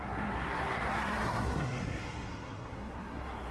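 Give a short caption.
Road traffic on a multi-lane street: about five cars pass one after another, their tyre noise swelling and fading.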